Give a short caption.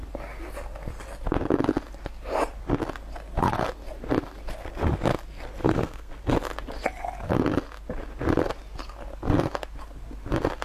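Mouthfuls of crushed ice being bitten and chewed.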